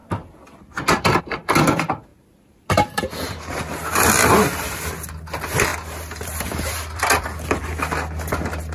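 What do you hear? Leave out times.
Cardboard boxes being opened and torn, and LED tube lights and a light fixture being handled and set down, in a run of short clicks, rustles and knocks.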